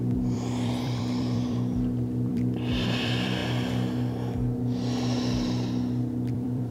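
A person breathing slowly and audibly, three long breaths in a row, over a steady low hum.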